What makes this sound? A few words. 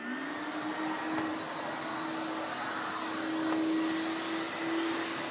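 wet vacuum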